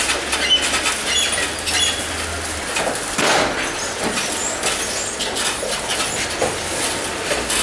S+U Wittenau - Eingang, Obststand / entry area, fruits stand
18.03.2009 19:15 fruit stand, closing time, pack and clean up